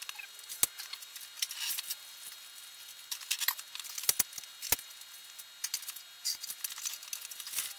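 Plastic poles and fittings of a badminton net frame clicking and knocking as they are handled and pushed into the base, with light rustling and scuffs in between. A few sharp knocks stand out, one about half a second in and a cluster a little before the middle.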